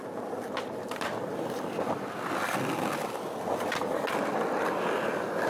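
Skateboard wheels rolling on pavement, slowly growing louder, with a few sharp clacks of the board, the loudest about one and a half seconds in and again near four and a half seconds in.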